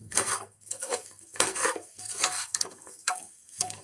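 A metal spoon stirring and scraping chunks of raw jackfruit in thick masala around the bottom of an aluminium pressure cooker, in a string of irregular scrapes a few per second.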